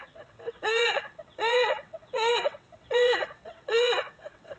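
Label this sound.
laughter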